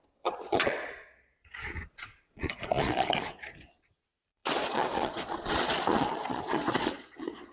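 Cardboard boxes and plastic fire alarm devices being handled on a tiled floor: scrapes, knocks and cardboard rustling in short separate bursts, then a longer stretch of rustling about four and a half to six and a half seconds in.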